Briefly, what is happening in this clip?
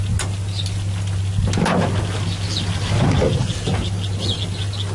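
Scattered clicks and knocks of a multi-tool working a hook out of a catfish and of the fish being handled in a small boat.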